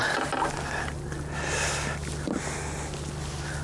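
A boat's motor running with a steady low hum, with a brief rushing noise about a second in and a single knock about two and a half seconds in.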